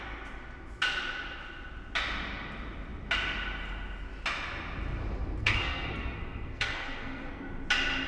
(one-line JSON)
{"title": "Ola checks the echo, Old drain tunnel Łódź, Poland - Ola checks the echo, drain tunnel ?ód?, Poland", "date": "2012-04-05 12:50:00", "description": "Aleksandra trying to define the echo of a oval shaped drain tunnel under the freedom square of Lodz. Made during a sound workshop organzied by the Museum Sztuki of Lodz", "latitude": "51.78", "longitude": "19.45", "altitude": "209", "timezone": "Europe/Warsaw"}